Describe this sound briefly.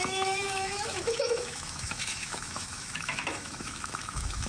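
Eggs frying in oil in a nonstick pan, a steady sizzle, with a few sharp taps as an egg is cracked open with a knife and dropped in.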